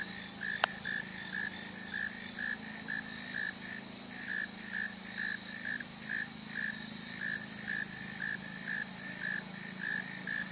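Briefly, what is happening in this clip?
Evening chorus of crickets and other insects.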